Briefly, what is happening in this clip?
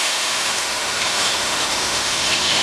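Blended raw tomato sauce hitting hot oil in a pan and sizzling.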